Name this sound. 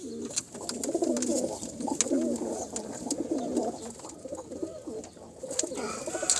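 pigeon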